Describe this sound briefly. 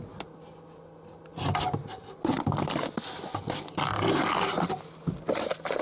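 Breakfast things being taken out of small cupboards: plastic bowls and a plastic spoon clattering, cupboard doors and drawers knocking, and several bursts of rustling and crinkling from handling, mixed with many small irregular clicks.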